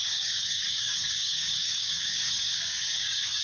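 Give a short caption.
Steady, shrill chorus of insects, a dense high buzzing with a fast pulse, broken by a few brief clicks.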